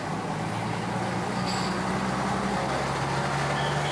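A heavy diesel lorry's engine running as it drives slowly past close by, growing louder. The engine note steps down slightly about three seconds in.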